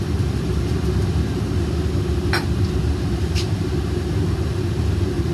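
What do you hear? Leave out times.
Steady hum of lab fume-hood ventilation.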